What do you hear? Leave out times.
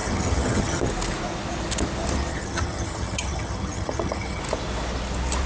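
Scattered light clicks and scratches as pond slider turtles' claws and shells scrape and knock against a plastic tank wall, over a steady low hum.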